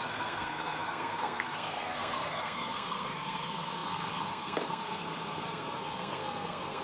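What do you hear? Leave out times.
Gas brazing torch flame hissing steadily while the copper refrigerant pipes of a refrigerator are brazed.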